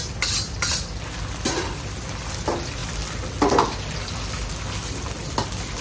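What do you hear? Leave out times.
Beaten egg sizzling in hot oil in a carbon-steel wok over a gas wok burner, over the burner's steady low rumble.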